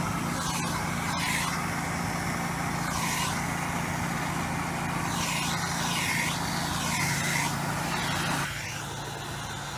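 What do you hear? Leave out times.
Weedtechnics steam weeder running: a steady low hum from the unit under the hiss of low-pressure steam from the lance.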